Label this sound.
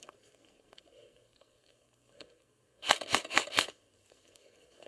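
airsoft gun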